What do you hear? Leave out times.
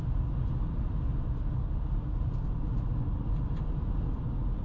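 Steady low road and engine rumble of a car driving at highway speed, heard from inside the cabin, with a few faint ticks.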